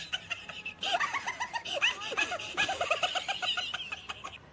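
High-pitched laughter, shrill and cackling, with a rapid run of short laughs in the second half, cut off abruptly just before the end.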